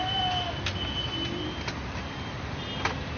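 Street traffic idling at a stop: low, steady engine rumble from motorcycles and other vehicles close by, with a faint high steady beep that comes and goes and two light clicks.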